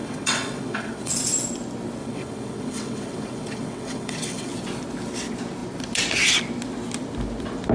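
Glock 19 pistol being handled with its magazine taken out: soft plastic rubbing, a sharp click about six seconds in with a short rattle after it, then two heavier knocks near the end.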